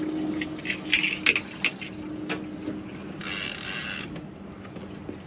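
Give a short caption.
A rod and casting reel worked through a cast, with sharp clicks and knocks from the reel.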